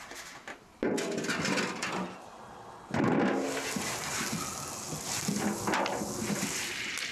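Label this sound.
frying pan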